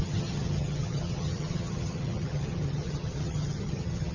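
Wind blowing on the microphone: a steady low rumble with a fainter hiss over it.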